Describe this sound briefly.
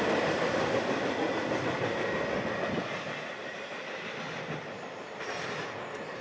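Freight cars of an intermodal container train rolling past on steel wheels.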